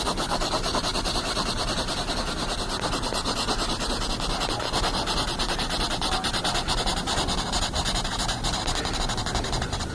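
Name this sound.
pencil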